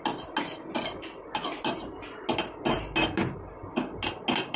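A steel spoon clinking and scraping against the rim and sides of a small stainless steel pan of simmering milk tea. It gives irregular sharp clicks, about three or four a second, as the dried tea skin is pushed back down into the pot.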